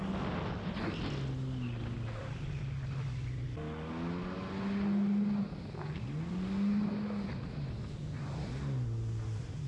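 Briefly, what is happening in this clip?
Jet ski engine revving up and down again and again as it is throttled through turns, over a steady rush of water spray and wind on the microphone.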